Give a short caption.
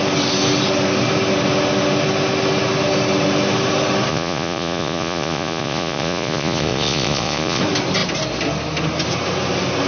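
W130 wheel loader's diesel engine running steadily under working load, heard from the cab as the bucket spreads gravel on a dirt road.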